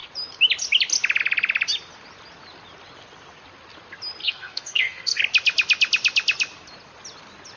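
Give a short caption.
A songbird singing.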